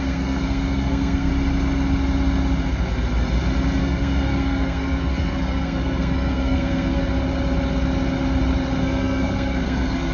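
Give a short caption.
Heavy diesel dump truck engine running steadily under load while its hydraulic hoist raises the loaded tipper bed.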